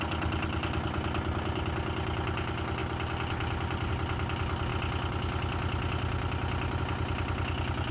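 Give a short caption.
A steady high-pitched warning buzzer sounds from the engine panel.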